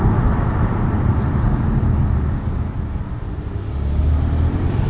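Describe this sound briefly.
Car driving.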